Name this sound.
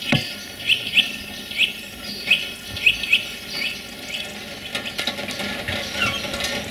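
bird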